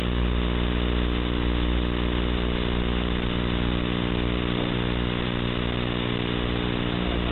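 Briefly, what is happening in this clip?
Steady electrical buzz with many evenly spaced overtones, unchanging throughout, heard through a surveillance camera's narrow-band microphone.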